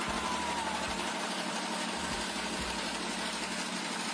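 A small wooden boat's engine running steadily as the boat moves across the water.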